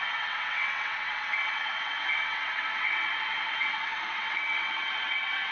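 HO scale Bachmann DD40AX model locomotive running with its onboard sound playing a diesel engine through a small speaker, mixed with the whir of the model train rolling on the track. A light tick recurs about every three-quarters of a second.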